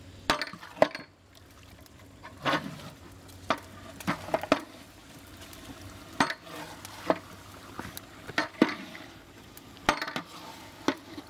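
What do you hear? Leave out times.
A long-handled metal spatula stirring meat curry in a large aluminium cooking pot.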